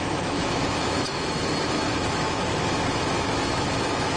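Twin Pratt & Whitney JT15D turbofans of a Cessna Citation I heard from inside the cockpit: a steady rushing noise with a thin high whine as the jet rolls along the runway.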